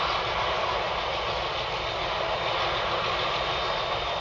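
Ore train's diesel locomotives running, a steady rumble.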